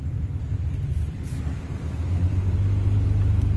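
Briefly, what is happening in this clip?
Low rumble of a car driving along.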